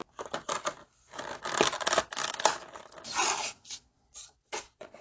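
Cardboard box and plastic packaging tray being handled: a run of irregular rubs, scrapes and light knocks as the tray is slid and moved, loudest about two seconds in and again past three seconds.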